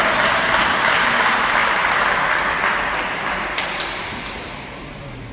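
Audience applause dying away over about five seconds, leaving a few scattered single claps.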